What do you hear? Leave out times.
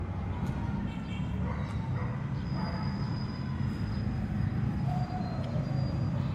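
Outdoor ambience: a steady low rumble with faint distant voices and a few thin high tones.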